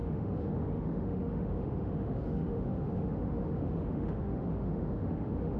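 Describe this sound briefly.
Steady in-flight cabin noise of an Airbus A320-214 heard from a window seat: airflow and its CFM56 engines make a constant low drone with no change in level.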